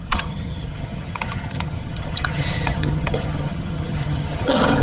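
A few scattered keystrokes and clicks on a laptop keyboard over a steady low room hum, with one short vocal sound from a man near the end.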